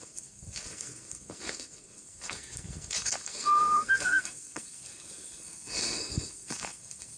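A short two-note whistle about three and a half seconds in: a steady note, then a slightly higher wavering one. Scattered footsteps and scuffs are heard around it.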